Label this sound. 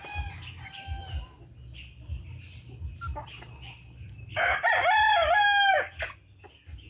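rooster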